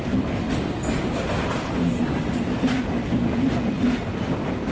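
ICE 2 high-speed train rolling past over the station-approach tracks: a steady rumble of wheels on rail with a low hum, and the wheels clacking irregularly over the rail joints and points.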